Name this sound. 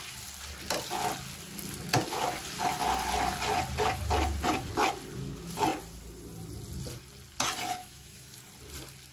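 frying pasta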